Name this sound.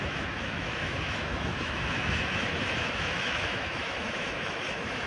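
jet engine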